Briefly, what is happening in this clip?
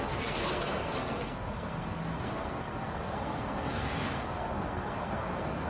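Steady rumble of a heavy vehicle passing.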